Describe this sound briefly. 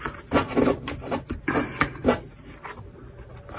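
Oracle cards being picked up off a table and handled together: soft, scattered rustles and light taps.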